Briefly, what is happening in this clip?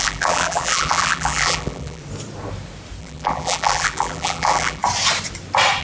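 Wide flat paintbrush brushing paint onto stretched canvas in quick, short repeated strokes. The strokes come in two runs.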